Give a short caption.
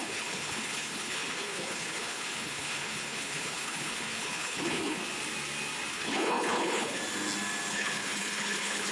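CNC flatbed cutting machine running: a steady mechanical hiss with motor whine as the gantry and cutting head travel over the table.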